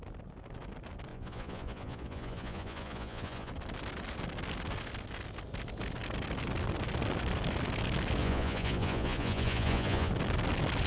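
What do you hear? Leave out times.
Wind rushing over the microphone of a BMW F800GS motorcycle on the move, with the bike running beneath it.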